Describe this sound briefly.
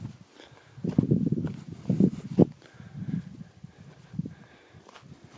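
Footsteps on sandstone slickrock and grit.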